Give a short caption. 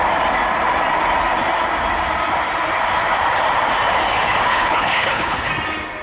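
Container wagons of an intermodal freight train rolling past on the rails.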